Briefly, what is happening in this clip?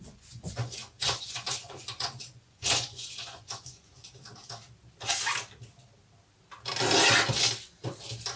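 Card stock being handled and trimmed: scattered short rustles and scrapes of paper.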